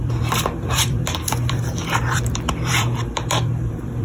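Metal spoon scooping cottage cheese out of a plastic tub: a run of scrapes and clicks of spoon against plastic, with two sharper clicks about a second in and near the end. A low hum runs underneath.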